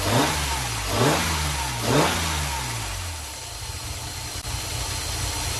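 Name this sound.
car engine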